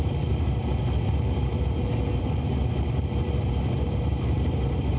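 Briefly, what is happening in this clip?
Sand rail's engine running loud and steady while driving over sand dunes, heard from inside the open roll-caged cab.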